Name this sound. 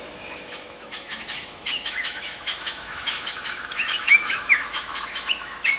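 bird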